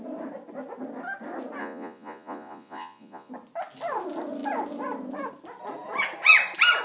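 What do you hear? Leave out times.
A litter of 18-day-old Border Collie puppies yapping and squealing, many short high-pitched calls that rise and fall in pitch.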